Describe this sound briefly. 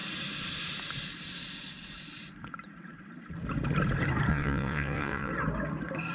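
Scuba diver breathing through a demand regulator.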